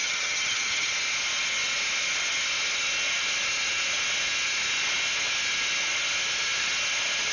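Electric hand mixer running steadily at speed, its twin beaters whipping heavy cream and condensed milk in a bowl.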